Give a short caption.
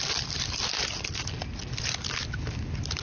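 Dry leaf litter and twigs rustling and crackling in irregular bursts, with handling knocks as the phone is set down among them.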